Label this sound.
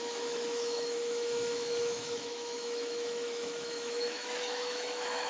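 vacuum cleaner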